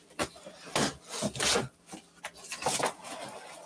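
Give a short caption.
Cardboard box and styrofoam packing being handled as a boxed heat press is lifted out.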